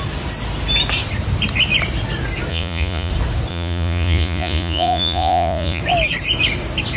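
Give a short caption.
Birds calling.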